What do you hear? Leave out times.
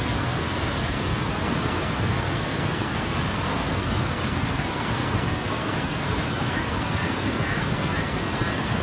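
Small waterfall and stream cascading over rock slabs: a steady, loud rushing of water.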